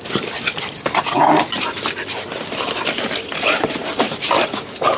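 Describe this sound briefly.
Two dogs play-fighting close to the microphone: panting, scuffling and mouthing.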